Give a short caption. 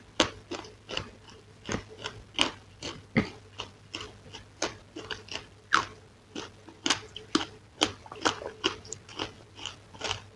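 Close-up chewing of crunchy food.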